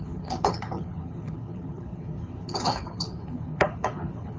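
Glass test tubes knocking and clinking against a beaker and against each other as they are set down and picked up: a handful of short, sharp clicks. Under them runs the steady hum of the fume hood's extraction fan.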